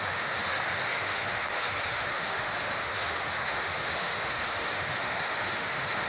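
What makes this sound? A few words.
ambient noise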